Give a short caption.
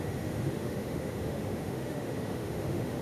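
Steady, even outdoor rumble with no distinct events, with a faint thin high tone running under it.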